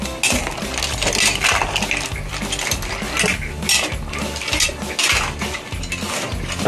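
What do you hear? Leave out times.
A spoon stirring mussels in their shells in a metal pot of broth: irregular clinks and clacks of shell against shell, spoon and pot.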